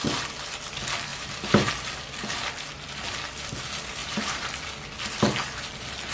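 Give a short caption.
A hand in a plastic glove mixing dried pollack strips into thick flour batter in a stainless steel bowl: continuous crinkling and wet squishing.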